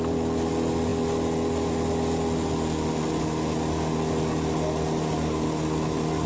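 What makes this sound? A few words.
boat motor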